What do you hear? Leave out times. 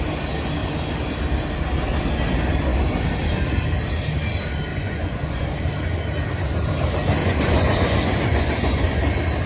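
Mixed freight train cars rolling past at speed.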